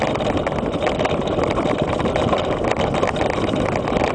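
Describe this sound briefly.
Mountain bike riding fast over a dirt forest trail, heard from a camera mounted on the bike: a steady loud rush of noise with many small clicks and rattles throughout.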